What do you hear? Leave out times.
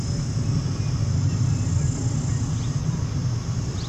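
Steady, high-pitched insect chirring over a low rumble, with a few faint short chirps in the later part.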